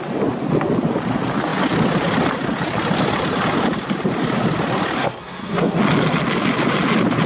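Wind buffeting the microphone of a camera moving along a stony dirt track, a rough steady rumble with a few faint clicks, dropping away briefly about five seconds in.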